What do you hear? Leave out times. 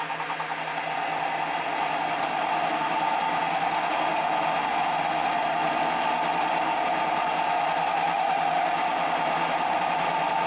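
MX-210V benchtop lathe running with its spindle turning the compound's crank dial.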